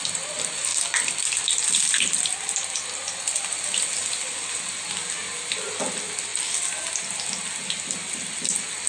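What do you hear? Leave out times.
Battered cauliflower pakoras deep-frying in hot oil.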